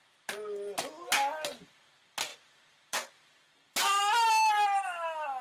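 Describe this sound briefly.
A person's voice making short wordless sounds.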